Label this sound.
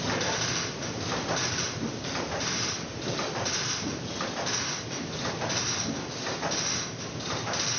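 sawmill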